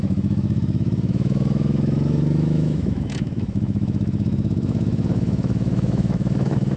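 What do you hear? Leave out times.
Motorcycle engine running steadily under way.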